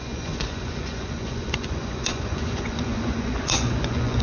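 Three small, sharp metallic clicks from the steel parts of an opened-up 1940s New Britain midget ratchet wrench being worked by hand. The clicks come about a second and a half apart, and the last is the loudest.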